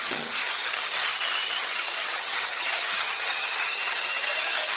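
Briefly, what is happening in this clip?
Concert audience applauding and cheering, with a few high whistles cutting through.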